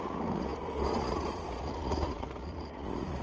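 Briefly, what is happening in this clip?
Electric-converted MTD 3/21 snowblower running under load, its motor and auger churning through deep snow and throwing it out of the chute. The sound swells and eases several times as the machine bites into the heavier drifts, with a few short knocks.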